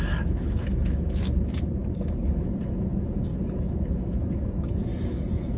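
Steady low background rumble with a few faint clicks and taps.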